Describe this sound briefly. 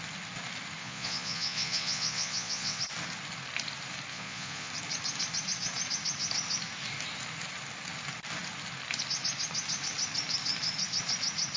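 Brown-throated sunbird giving its 'wiceh' call.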